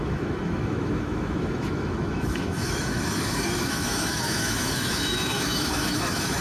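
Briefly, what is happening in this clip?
The electric blower fans that keep a yard full of inflatable Christmas decorations inflated, running as a steady whir.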